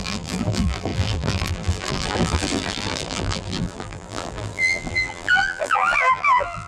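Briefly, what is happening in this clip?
Metal clatter and clicking of an aluminium dog box's latch and door as the hounds are let out of a pickup bed.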